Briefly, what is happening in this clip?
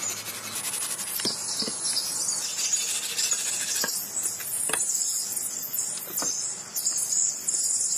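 Outdoor forest ambience: a high-pitched insect chorus that swells and fades, with birds chirping. Scattered knocks and scrapes of hand work with a digging tool and wooden poles sound through it.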